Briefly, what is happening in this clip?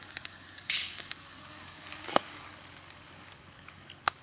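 Egg cooking in hot oil in a small square pan over a wood fire: a steady light sizzle with frequent sharp pops and crackles.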